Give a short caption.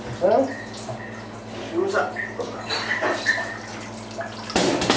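Whey splashing and dripping while fresh sheep's-milk curd is squeezed by hand in plastic cheese moulds and a drained cheese is lifted out, with wet handling noises. A few short sharp knocks are heard, and a steady low hum runs underneath.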